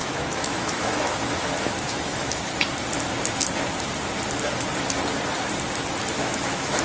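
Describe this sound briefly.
Rain falling on standing water: a steady, dense patter of drops, with many small individual splashes ticking through it.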